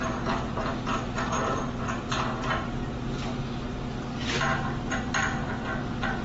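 Light metallic ticks and clicks of flange nuts being turned down onto steel studs by hand, irregular, with a couple of sharper clicks about four and five seconds in. A low steady hum runs underneath.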